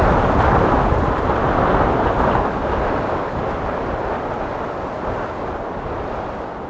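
Wind rumbling on the microphone, a steady low rumble that fades out gradually through the second half.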